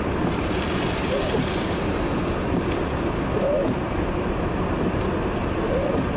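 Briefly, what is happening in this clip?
Steady rushing vehicle and road noise, mixed with wind, on a snow-covered interstate in a heavy snowstorm.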